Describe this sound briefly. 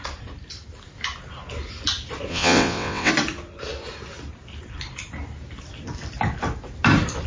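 People eating: spoons tapping and scraping a metal frying pan and bowls in scattered clicks, with chewing and slurping.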